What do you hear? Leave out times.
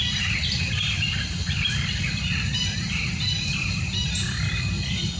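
Forest ambience: many short bird chirps throughout, over a steady low rumble and a thin, steady high insect drone.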